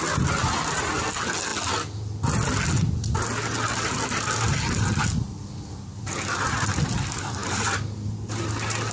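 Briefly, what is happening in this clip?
Spray paint can spraying onto a wooden fence: a hiss in several long bursts with short breaks between them.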